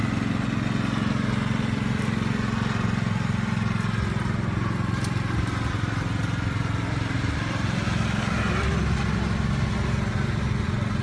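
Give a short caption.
Steady, low engine drone that runs without a break, with no single event standing out.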